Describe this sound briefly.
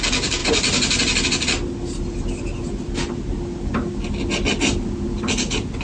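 Graphite mechanical pencil scratching faintly in short strokes on sanded pastel paper.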